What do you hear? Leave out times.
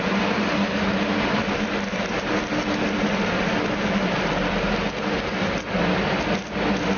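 Electric arc welding: the arc crackles and sizzles steadily and without a break, over a steady low hum.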